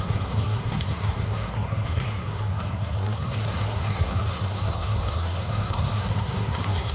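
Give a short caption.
Vegetable Manchurian balls shallow-frying in hot oil in a pan.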